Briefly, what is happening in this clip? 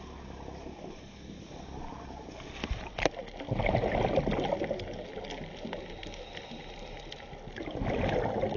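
Underwater breathing of scuba divers.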